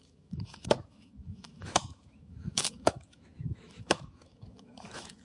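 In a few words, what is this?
axe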